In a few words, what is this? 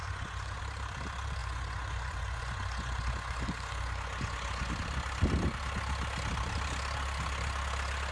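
tractor engine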